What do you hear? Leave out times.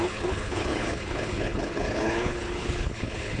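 Moped engine running while riding in city traffic, its note rising and falling as the throttle is opened and closed.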